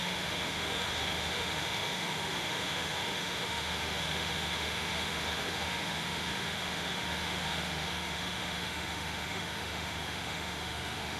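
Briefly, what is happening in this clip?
Challenger II ultralight's engine and propeller drone steadily in flight, under a constant rush of airflow noise.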